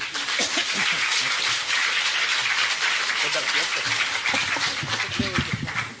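Audience applauding for about five seconds, with a few voices faintly heard under the clapping, which thins out near the end.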